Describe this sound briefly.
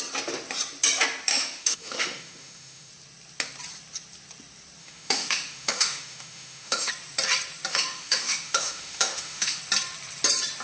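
Oil sizzling in a steel frying pan as curry leaves, green chillies and chopped onions fry, with a steel spoon scraping and clicking against the pan while stirring.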